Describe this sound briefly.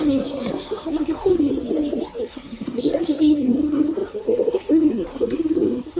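A flock of Indian high-flyer (Saharanpuri) pigeons cooing, many low calls overlapping without a break.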